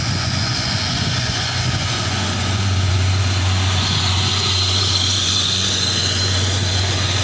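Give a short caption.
Heavy diesel truck engines running at low revs as loaded trucks crawl along a steep grade, a deep steady hum.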